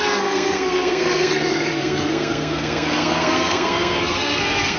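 Several Lightning Sprint (mini sprint) race cars racing on a dirt oval, their engines overlapping at high revs, the engine notes sliding down and rising again as the pack goes through a turn.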